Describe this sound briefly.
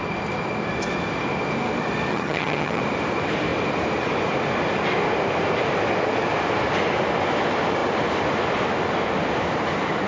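Electric commuter train at the platform: a steady rumble of rail and equipment noise.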